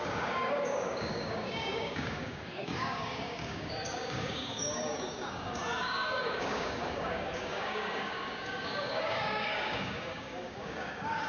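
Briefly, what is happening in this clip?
Basketball bouncing and being dribbled on a hardwood gym floor, with sneakers squeaking and players and spectators calling out, echoing in a large gymnasium.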